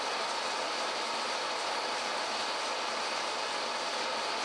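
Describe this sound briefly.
Pacemaker metal lathe running while a carbide tool turns the outside diameter of a spinning titanium brake bell: a steady machining noise with gear whine.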